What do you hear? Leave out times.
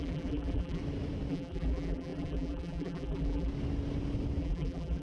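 Yamaha FZ1's inline-four engine running at a steady highway cruising speed, one even tone throughout, with wind rushing over the camera microphone.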